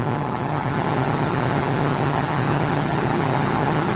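Steady low hum with an even hiss of background room noise, with no distinct events.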